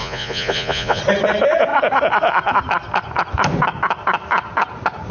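A man laughing out loud. In the second half it breaks into a fast string of short ha-ha pulses, about five a second.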